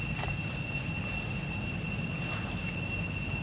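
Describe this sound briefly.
Steady outdoor ambience: a constant high-pitched whine or drone holds throughout over a low rumble, with a few faint clicks and rustles of dry leaves as the monkeys shift about.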